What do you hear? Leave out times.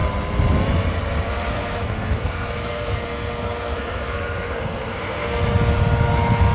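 Electric motor and propeller of a Ripmax WOT 4 Mk2 Foam-E radio-controlled plane whining in flight, the pitch rising and falling as the throttle changes, over a steady low rumble.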